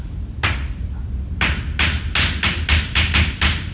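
Chalk writing on a blackboard. One short tap comes just over half a second in, then a quick run of about ten short chalk strokes and taps from about one and a half seconds in until near the end.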